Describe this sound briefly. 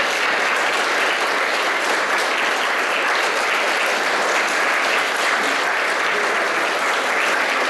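Audience applauding, a dense clapping that holds at an even level throughout.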